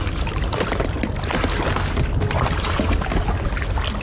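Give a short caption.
Water splashing and sloshing in irregular bursts as people wade through shallow lake water, over a steady low rumble.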